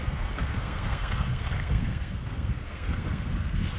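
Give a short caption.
Wind buffeting the microphone over choppy sea water washing and splashing against shoreline rocks.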